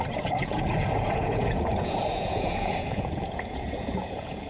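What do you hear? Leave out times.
A scuba diver's breathing heard underwater: regulator exhaust bubbles gurgling in several long swells, with short hisses of air in between.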